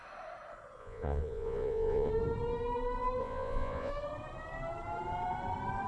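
Kyoto Municipal Subway 50 series train pulling away from a station: a short hiss and a thump, then the inverter and traction-motor whine, several tones together, rising steadily in pitch as the train accelerates.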